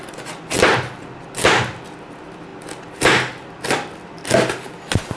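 Styrofoam packing being pried apart and pulled out of a box: about six short, sharp cracking noises roughly a second apart, then a few lighter clicks near the end.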